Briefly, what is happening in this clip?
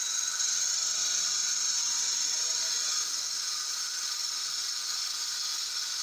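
A milking machine's vacuum pump running steadily with a loud, high hiss and whine.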